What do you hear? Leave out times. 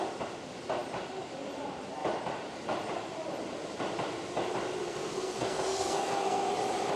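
Keihan electric commuter train moving out along the platform: its wheels clack rhythmically over the rail joints.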